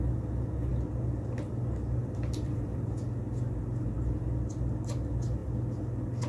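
A few small clicks and taps from a screwdriver and a metal laptop SSD caddy being handled, over a steady low hum.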